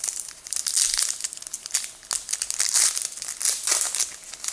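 Foil wrapper of a hockey trading-card pack being torn open and crinkled by hand. Irregular crackling, with louder crackles about a half, two and a half and three and a half seconds in.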